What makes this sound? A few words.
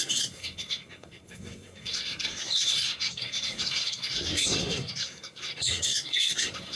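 parrots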